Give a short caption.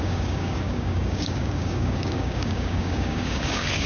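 Dry grass rustling and crackling under a raccoon dog as it noses and steps through the thatch while foraging.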